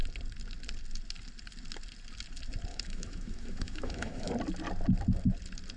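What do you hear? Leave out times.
Underwater sound recorded through a camera housing while a spearfisher swims over seagrass: a steady rushing of water with faint crackling.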